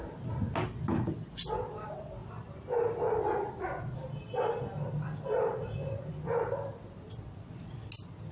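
A dog barks repeatedly, about once a second, through the middle. Sharp clicks and snips of scissors cutting peacock feathers come near the start and again near the end.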